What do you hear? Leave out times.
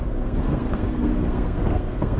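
Heavy wind noise on the microphone of a moving motorcycle.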